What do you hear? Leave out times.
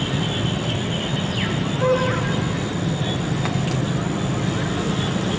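Steady outdoor background.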